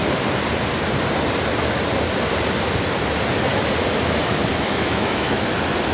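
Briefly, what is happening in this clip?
Athirappilly Falls, a large waterfall: the steady, even rush of water falling onto rock.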